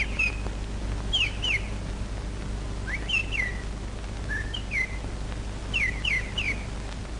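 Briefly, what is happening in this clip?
Nightingale singing.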